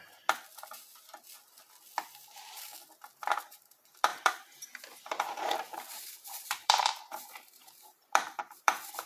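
Soldering iron tip scraping and knocking against the solder joints of a motherboard while capacitors are desoldered, giving irregular clicks and short scrapes.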